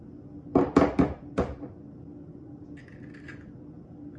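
An egg being cracked: four sharp knocks about a second in as the shell is tapped against a hard edge, then softer crackling near three seconds as the shell is pulled apart.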